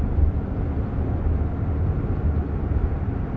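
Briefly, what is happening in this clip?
Steady low rumble of tyres and road heard inside the cabin of a Waymo Jaguar I-PACE electric car cruising along, with no engine sound.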